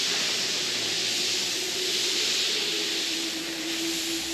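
Pop-up lawn sprinkler heads hissing as compressed air blows through the irrigation lines, pushing out the last of the water to winterize the system. A faint steady tone runs underneath and drops slightly in pitch about halfway through.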